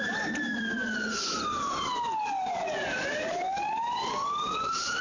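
Emergency vehicle siren in a slow wail: the tone peaks about half a second in, falls steadily for about two and a half seconds, then climbs again through the rest.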